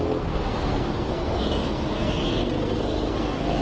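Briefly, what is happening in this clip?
Go-kart's small engine heard onboard, its pitch rising as it accelerates and dropping back again and again through the laps, with a few brief higher-pitched squeals.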